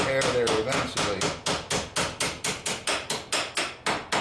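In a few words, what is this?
hammer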